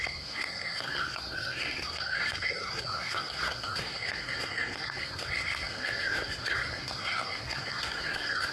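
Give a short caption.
Birds chirping and calling continuously over a steady high-pitched whine.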